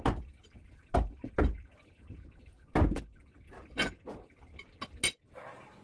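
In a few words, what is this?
impacts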